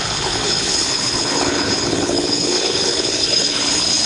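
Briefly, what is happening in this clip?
Aircraft engines droning steadily with a thin high whine.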